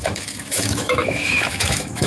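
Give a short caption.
Hands working soft dough pieces in flour on a large metal tray: irregular scraping and patting, with scattered sharp taps against the metal.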